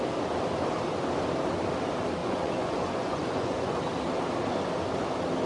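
Mountain stream rushing over its bed, a steady, unbroken wash of water.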